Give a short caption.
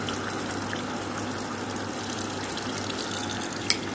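Steady watery hiss with a low hum from a vacuum filtration setup drawing acetone extract through a Buchner funnel into a side-arm flask.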